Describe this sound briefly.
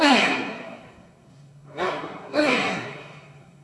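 A man breathing hard as he strains through heavy barbell shrugs.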